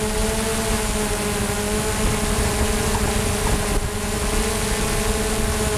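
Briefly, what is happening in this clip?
DJI Mavic drone's motors and propellers whining steadily in flight, several steady pitches over a loud rush of wind noise, heard from the camera carried on the drone.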